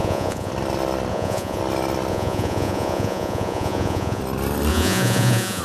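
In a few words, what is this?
chainsaw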